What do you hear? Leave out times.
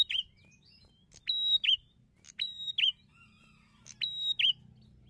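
Caged prenjak singing.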